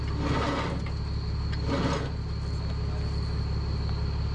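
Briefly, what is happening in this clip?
A tow truck's engine idling with a steady low rumble.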